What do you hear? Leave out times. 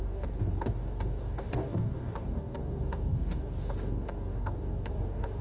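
Car's turn-signal indicator ticking steadily inside the cabin, signalling a left turn, over the low hum of the engine and tyres.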